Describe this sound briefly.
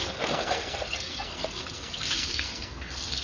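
Water splashing and dripping in irregular surges as a wet, soapy cloth is handled and wiped over a motorcycle during a hand wash.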